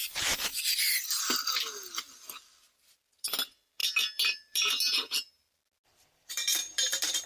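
Steel angle pieces clinking and scraping against a steel frame as they are set in place: several short clusters of sharp metal clinks.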